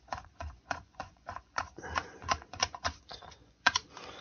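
Light, irregular clicking and tapping, several clicks a second, from hand tools and small metal parts being handled while a scope chassis is fitted.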